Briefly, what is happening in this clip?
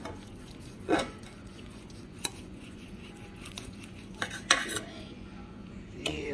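Knife slicing a cooked ribeye steak in a metal roasting pan.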